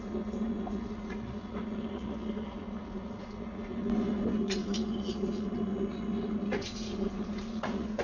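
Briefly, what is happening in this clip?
A steady low appliance hum, with scattered light clicks and knocks over it.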